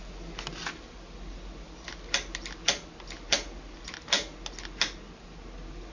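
Bicycle rim-brake lever squeezed and released several times, giving a series of sharp mechanical clicks and snaps, most of them bunched in the middle, as the newly adjusted return spring pulls the brake back to rest.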